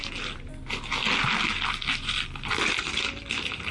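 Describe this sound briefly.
Crinkling and rustling of a Puff-N-Fluff dog dryer's plastic-like fabric suit as it is pulled on and fastened around a small dog, in irregular handling noises with a few louder crinkles.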